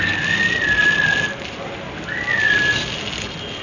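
Two long whistled notes. The first rises at the start and is held for about a second and a half. The second, shorter one comes about two seconds in and falls slightly.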